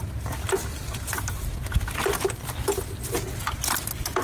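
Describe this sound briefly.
Fuel rail and injectors being rocked and pulled out of a Jeep 4.0-liter's intake by hand, with metal and plastic clicking and rattling.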